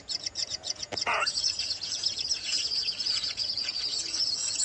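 Kingfisher nestlings giving a dense, high-pitched chirring of rapid begging calls, with one short louder squawk about a second in.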